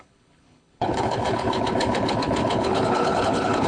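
Baby Lock Soprano sewing machine cutting in sharply about a second in and stitching steadily at a fast, even rate, its motor pitch rising a little about three seconds in as it speeds up.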